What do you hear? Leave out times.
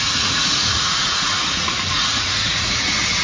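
Tap water running into a stainless steel sink while a plate is washed, with a few sharp clinks.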